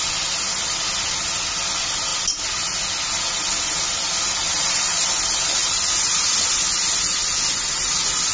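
Butter and oil sizzling in an aluminium wok with chopped garlic and spring onion, stirred with a spatula: a steady high hiss with a single click about two seconds in, a little louder from about four and a half seconds in.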